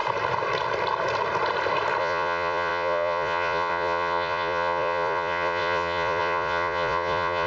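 Audience applauding steadily in a large hall, an even wash of many hands clapping.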